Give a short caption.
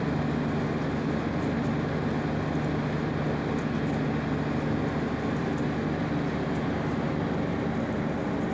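Modernized diesel multiple unit standing at the platform with its engine idling.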